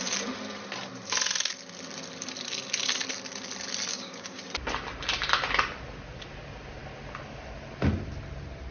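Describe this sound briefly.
Ramen and seafood simmering in a saucepan on an electric hob, with scattered clinks and knocks of ingredients and utensils against the pot.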